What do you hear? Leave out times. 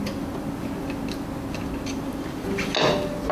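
Scattered small metallic clicks and scrapes of a screwdriver prying at the metal cable guard of a Grundfos SQF submersible pump.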